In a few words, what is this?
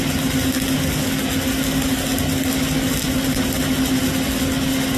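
welding arc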